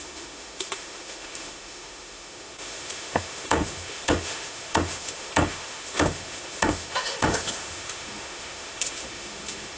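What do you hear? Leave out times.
Kitchen knife chopping chicken ovaries on a round wooden chopping block.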